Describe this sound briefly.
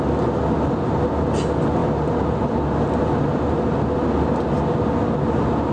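Steady cabin noise of an Airbus A320 in flight, heard from a window seat.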